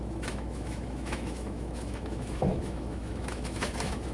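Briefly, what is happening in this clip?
Plastic cling wrap crackling faintly as it is pulled off the roll and wound around a plastic skeleton.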